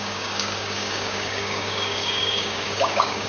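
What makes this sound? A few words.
aquarium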